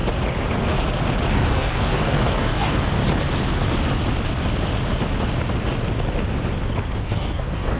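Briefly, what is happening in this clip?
Mazda MX-5 NB's four-cylinder engine and K&N air intake heard from the bonnet while driving, largely buried under wind buffeting the microphone.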